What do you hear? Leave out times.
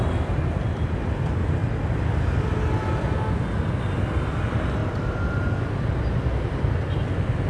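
Steady low rumble of motorbike and car traffic at a busy intersection, with several short horn toots from passing vehicles.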